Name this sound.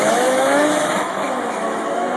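race car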